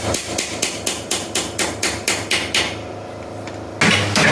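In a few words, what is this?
hammer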